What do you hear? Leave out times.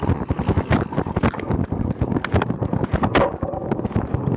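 Wind buffeting the microphone of a bike-mounted camera, with a dense, steady crackle of bumps and rattles as the bicycle is ridden fast over rough grass.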